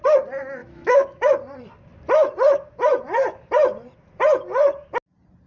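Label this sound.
dog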